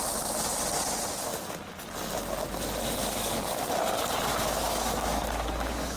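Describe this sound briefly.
Mercedes-Benz SL convertible moving slowly over a gravel driveway: engine running and tyres crunching on the gravel.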